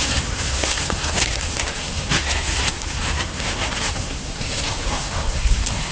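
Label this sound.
fur handling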